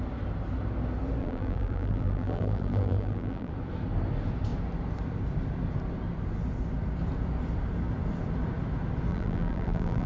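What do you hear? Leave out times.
Toronto subway train running in the tunnel, heard from inside the car: a steady rumble of wheels on rails with a faint low hum underneath.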